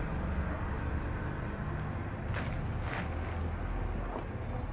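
Clear plastic wrapping crinkling in short bursts as jerseys are handled, over a steady low rumble.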